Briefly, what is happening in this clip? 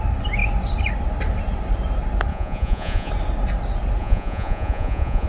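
Birds chirping in scattered short notes over a steady low rumble, with a faint steady high tone.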